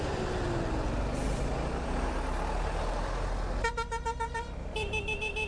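Steady motorcycle road noise and wind rumble. Near the end, a vehicle horn sounds twice, each blast just under a second long with a wavering pitch; the second blast has a shriller top.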